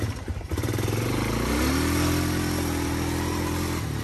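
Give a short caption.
Arctic Cat DVX 250 ATV's 250 cc four-stroke single revving as the quad pulls away under throttle.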